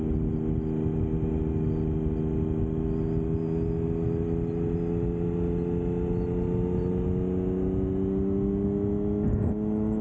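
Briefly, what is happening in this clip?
Triumph Speed Triple's inline three-cylinder engine running steadily under way.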